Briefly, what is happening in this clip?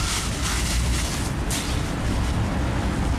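Outdoor ambience: a steady low rumble of wind and distant traffic.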